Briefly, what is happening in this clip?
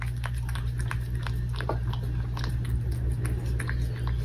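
A cat licking a lickable puree treat (Churu) from a small saucer: many soft, quick, irregular wet clicks of the tongue and mouth, over a steady low hum.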